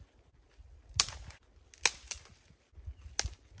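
Dry conifer branches being snapped by hand: several sharp cracks about a second apart.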